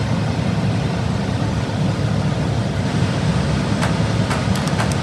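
Steady low rumble from a stovetop where noodles cook in a wok over a lit gas burner, with a few faint crackling ticks from about three and a half seconds in.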